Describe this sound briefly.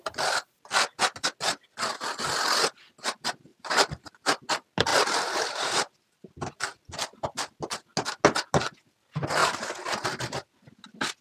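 Notched trowel scraping tile mortar across a cement-board floor in quick, repeated strokes, with a few longer sweeps, as the floor is combed out for laying ceramic tile.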